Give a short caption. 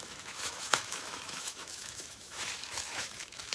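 Soft crinkling and rustling of packaging being handled.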